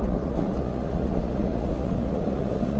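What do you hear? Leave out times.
Seoul Metro Line 2 subway train running, heard from inside the carriage.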